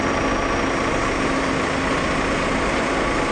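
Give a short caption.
Machinery running steadily with a low hum, the kind of engine noise heavy vehicles make idling.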